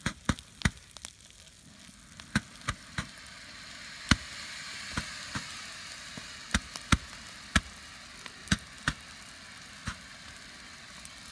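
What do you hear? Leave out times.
Aerial fireworks going off.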